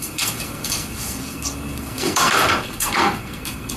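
An office door being opened and shut, with a few light footsteps and clicks; two louder knocks come a little past halfway, less than a second apart.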